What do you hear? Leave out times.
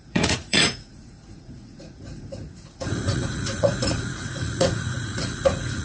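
Wooden spatula against a non-stick frying pan.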